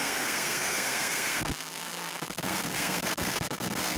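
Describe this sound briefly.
Engine of a modified two-wheel-drive pulling pickup running flat out under heavy load as it drags a weight-transfer sled.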